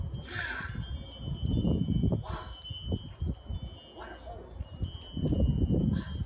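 Several high, clear ringing tones that overlap and linger, like a wind chime, over a shifting low rumble of wind on the microphone that swells and eases.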